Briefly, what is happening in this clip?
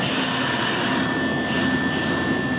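Nankai limited express Southern electric train pulling in along a station platform and coming to a stop, with a steady running hum.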